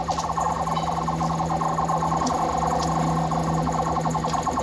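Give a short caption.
Distant Class 37 diesel-electric locomotives approaching. Their English Electric V12 engines make a steady droning hum that grows gradually louder.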